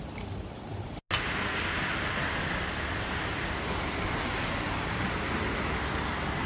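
Steady road traffic noise, a continuous rumble and hiss of passing vehicles, with a brief total dropout about a second in.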